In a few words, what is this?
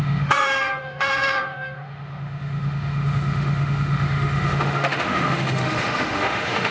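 train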